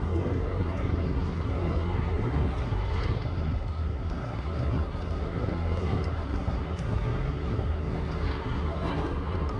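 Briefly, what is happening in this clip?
Honda Zoomer-X scooter's small single-cylinder engine running while riding, a steady low drone whose pitch shifts a little now and then. A few brief swells of noise pass through it.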